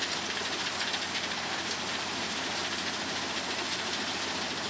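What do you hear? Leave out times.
Industrial machinery running steadily: a Flo~Cait material separator and its conveyors sorting logging debris, a steady engine-like hum under a continuous hiss.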